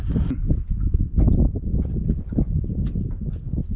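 Wind buffeting the microphone as an irregular low rumble, with a few light clicks from a baitcasting reel being cranked.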